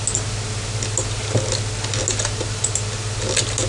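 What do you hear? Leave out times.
Computer mouse and keyboard clicks, about a dozen at irregular spacing, over a steady low hum.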